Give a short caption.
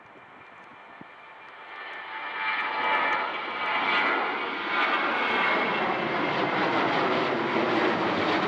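Boeing 737 jet airliner's engines at takeoff power.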